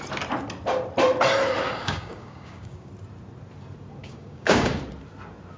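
Light clicks and clinks of plates and tableware being set on a table, then, about four and a half seconds in, one loud heavy thud of an apartment's front door.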